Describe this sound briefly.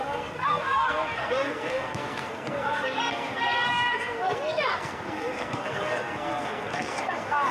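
Young players and sideline spectators shouting and calling across a football pitch, high children's shouts rising and falling in quick bursts.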